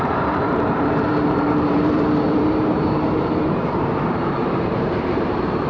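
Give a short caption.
Boeing 777 twin jet engines at takeoff thrust during the takeoff roll.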